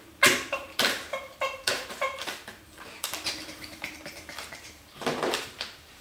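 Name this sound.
hand claps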